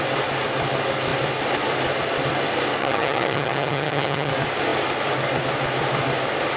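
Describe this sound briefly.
SainSmart Genmitsu 3018 CNC engraver milling plywood.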